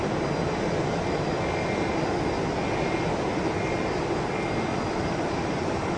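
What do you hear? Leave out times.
Boeing 737 jet engines running steadily, a broad even noise with a faint high whine over it.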